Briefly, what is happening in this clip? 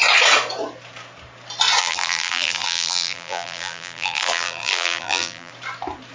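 Panini Prizm Premier League foil card packs being torn open and the cards handled, one pack after another.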